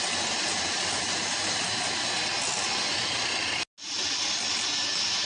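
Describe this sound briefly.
Electric hand mixer running steadily, its beaters whipping softened butter in a glass bowl.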